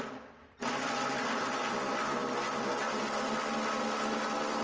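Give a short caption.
Cordless power ratchet spinning out a frame ground bolt: a short blip.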